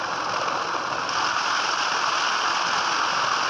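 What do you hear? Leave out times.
Water from a tubewell's outlet pipe gushing steadily into a concrete tank, a constant splashing rush.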